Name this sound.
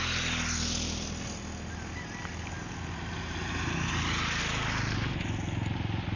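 motorcycle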